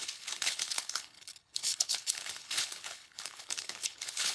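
Crinkling of a strip of small plastic zip bags of round diamond-painting drills being handled, in irregular crackles with a short pause about one and a half seconds in.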